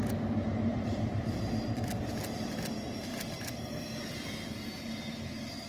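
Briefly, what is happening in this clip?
Class 60 diesel locomotive's eight-cylinder engine running as it draws away with a dead Class 92 electric locomotive in tow, the drone fading steadily.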